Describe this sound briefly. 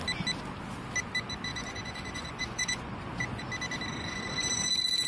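Handheld metal-detecting pinpointer beeping as it is probed through loose soil in a dug hole: scattered short beeps.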